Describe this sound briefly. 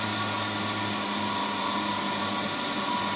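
CNC bead-making wood lathe running.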